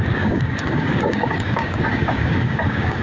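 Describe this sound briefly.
Wind buffeting a phone microphone while riding a bicycle: a loud, steady, rough noise with scattered clicks.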